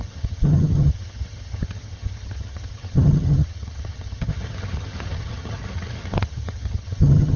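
Soundtrack of low rumbling pulses, each about half a second long, repeating roughly every two and a half seconds. Midway, a quieter steady low hum lasts about two seconds and ends in a single sharp click.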